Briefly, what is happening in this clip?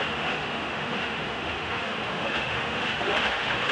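Fast, shallow mountain river rushing steadily over rocks.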